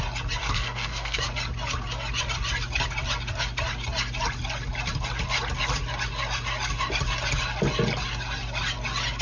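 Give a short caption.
Wire whisk stirring a thin milk-and-chicken-broth sauce base in a pot, a rapid steady swishing and scraping against the pot's sides and bottom.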